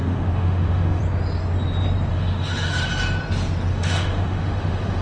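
Steady low rumble of vehicle traffic, with faint high chirps from the swirling flock of birds and two short hissing bursts midway.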